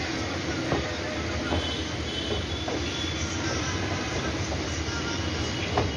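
MEMU electric train running over the rails, heard at an open coach window: a steady low rumble of wheels on track, with a handful of irregular sharp clacks as the wheels cross rail joints and points. A thin, faint wheel squeal comes and goes.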